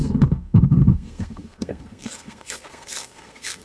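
Low rumbling handling noise as the camera and sword are moved, then about four short rasps of cloth hockey tape being pulled off the roll.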